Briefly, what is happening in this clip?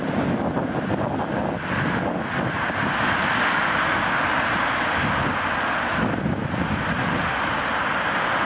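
Steady city road traffic noise, a continuous wash of passing vehicles with no distinct events.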